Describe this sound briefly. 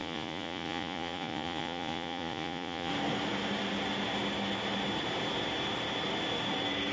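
CNC Tensilkut III tensile-specimen milling machine cutting a wood composite blank behind its closed shield: a steady whine and cutting noise.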